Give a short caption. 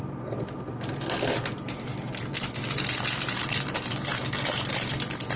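Cardboard advent-calendar door being pried open and the small box inside worked out by hand: rustling, scraping and tapping of cardboard.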